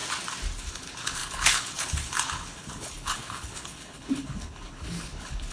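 Plastic wrap around a rolled foam mattress crinkling in irregular crackles as it is cut open and handled, with the loudest crackle about one and a half seconds in.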